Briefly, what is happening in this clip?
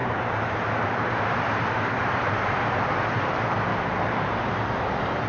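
Boeing 767 on final approach.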